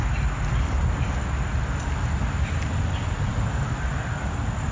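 Steady high-pitched drone of an insect chorus, over a low rumble.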